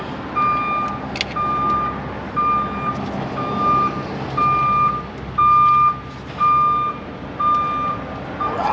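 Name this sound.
backup alarm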